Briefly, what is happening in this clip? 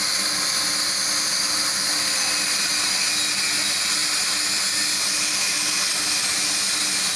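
Plasma cutting torch cutting sheet steel along a straightedge: a steady, unbroken high hiss from the arc and air jet, with a faint low hum underneath.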